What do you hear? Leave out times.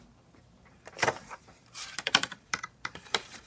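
Handling noise of a camera being picked up, moved and set down.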